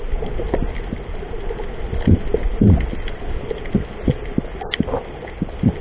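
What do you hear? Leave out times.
Muffled underwater ambience picked up by a submerged camera.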